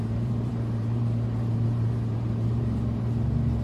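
A steady low hum at one pitch with a fainter tone an octave above it, unchanging throughout.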